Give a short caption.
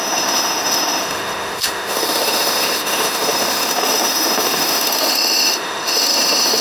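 Small hand-tool work on the aluminium lower crankcase half of a Polaris SLT780 two-stroke: light scraping and rubbing strokes with scattered clicks and taps of metal on metal, as burrs and high points are taken off the gasket sealing surface.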